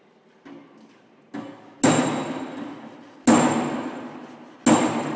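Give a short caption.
Hammer blows on metal at a pickup's rear wheel.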